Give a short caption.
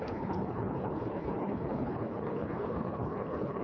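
Go-kart motor heard from the driver's seat while lapping a track, its pitch drifting up and down as speed changes through the corners, over steady running noise.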